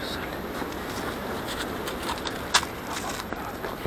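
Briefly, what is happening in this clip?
Footsteps crunching on a snowy path with rustling against a body-worn action camera.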